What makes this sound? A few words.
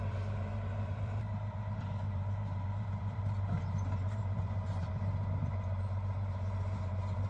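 bulldozer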